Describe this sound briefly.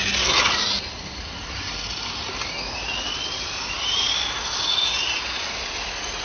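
Electric 1/10-scale RC rally cars driving on tarmac: motor whines that rise and fall in pitch again and again as they speed up and slow down, with tyre noise swelling as a car passes close by.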